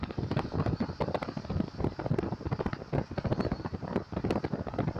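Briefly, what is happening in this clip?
Wind buffeting the phone's microphone in a moving car, a continuous crackling rumble over road noise.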